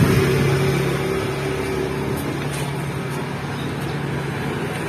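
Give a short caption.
A motor vehicle engine running steadily.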